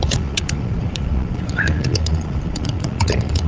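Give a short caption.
Typing on a computer keyboard.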